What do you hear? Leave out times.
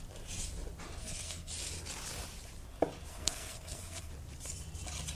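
Folded paper being handled and pressed together by hand, faint irregular rustling and crinkling.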